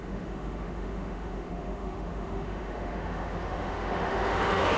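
A vehicle passes close by: its tyre and engine noise swells over the last couple of seconds, peaks near the end and falls away. Under it runs a steady low hum.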